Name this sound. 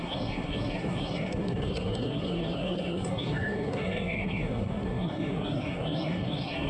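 birds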